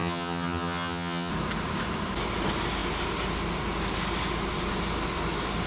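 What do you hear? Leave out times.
Pierce Arrow XT fire engine running steadily at the scene, its engine and pump making a constant rumble and hiss.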